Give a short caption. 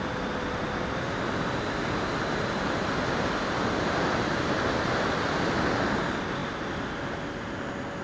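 Electric ducted fan of a Freewing L-39 model jet whining steadily over a loud rush of air, the fan note dipping briefly now and then.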